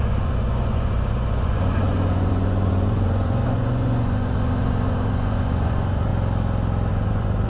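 Harley-Davidson Tri Glide Ultra trike's Milwaukee-Eight 114 V-twin running while under way. The engine note grows stronger about one and a half seconds in, holds steady, then eases off near the end.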